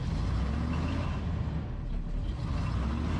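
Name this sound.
truck engine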